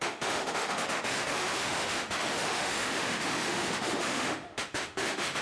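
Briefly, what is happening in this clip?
Strings of firecrackers going off in a dense, rapid crackle of bangs. The bangs keep up almost without break.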